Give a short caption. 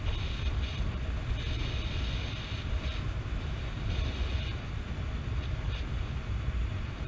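Wind rushing over the camera microphone on a moving Honda CB motorcycle, with the engine running beneath it. It is a steady loud rumble.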